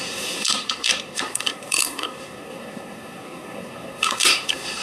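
Hand tools clicking and tapping on metal while screws are fitted through rubber grommets into a scooter's mudguard holder plate: a run of small clicks about a second in, and a louder knock near the end.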